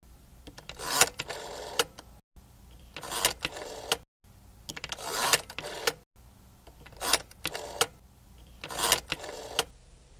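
A rotary telephone being dialled, five turns of the dial about two seconds apart. Each turn is a swelling whirr that peaks in a sharp click, followed by a few quieter clicks as the dial runs back.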